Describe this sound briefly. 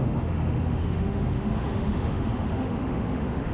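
Busy city street ambience: traffic running by.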